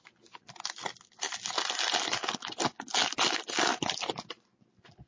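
Clear plastic wrapper of a trading card pack crinkling and crackling as it is torn open by hand. A dense crackle runs from about half a second in until shortly before the end.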